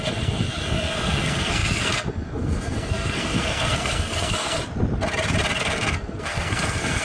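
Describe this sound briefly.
Wood lathe spinning a large cylindrical blank while a hand-held gouge cuts into it.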